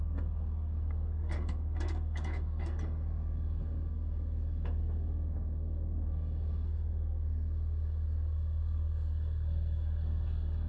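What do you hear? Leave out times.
Sharp metallic clicking of a flatbed trailer's cargo-strap winch ratchet, in short clusters of quick clicks as the strap is worked, over a steady low engine hum.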